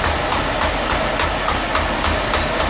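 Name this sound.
ticking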